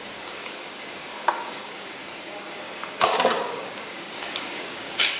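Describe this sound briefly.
A handheld date stamp clacking.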